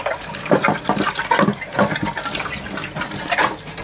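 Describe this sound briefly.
Plastic PC case parts being scrubbed with a soapy sponge and handled in a stainless steel sink: the sponge rubs, and the plastic pieces clatter irregularly against each other and the steel.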